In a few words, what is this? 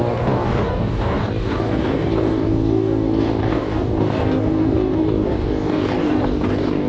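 dirt bike engine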